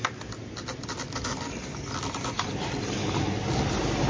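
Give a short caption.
A PVC pipe being pushed into a sump pump's plastic discharge outlet: scattered scraping and clicking of plastic on plastic.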